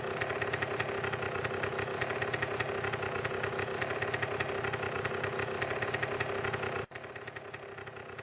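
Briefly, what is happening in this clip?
The 200 cc motorcycle engine of a homebuilt motorized hang glider running loud and steady.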